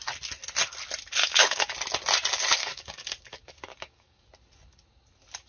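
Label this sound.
foil wrapper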